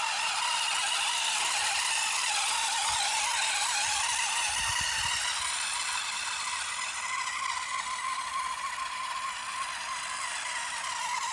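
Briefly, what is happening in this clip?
3D-printed RC half-track driving over gravelly ground: its small electric drive motor and plastic gearing whine, the pitch wavering up and down as it speeds up and slows, over the steady clatter of the plastic tracks.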